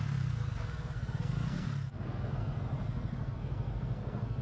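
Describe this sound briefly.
Busy street noise: motorcycle and scooter engines passing, with people talking.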